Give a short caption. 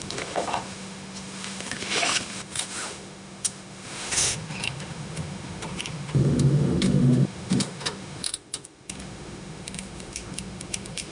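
Close-up handling of a small rusty metal toy car and its parts: a string of light clicks, taps and scrapes.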